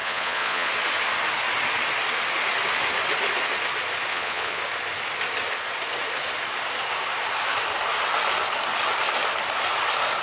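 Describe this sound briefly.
Model trains running on the layout track: a steady whirr of small locomotive motors and wheels rolling on the rails.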